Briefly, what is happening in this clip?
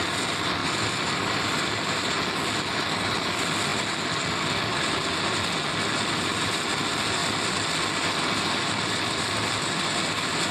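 Gas torch flame hissing steadily, heating a copper capillary joint for silver brazing.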